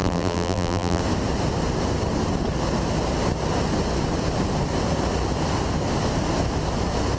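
2002 Formula 292 Fastech powerboat running at speed: a steady low engine drone under wind buffeting the microphone and water rushing past the hull. The sound cuts off abruptly near the end.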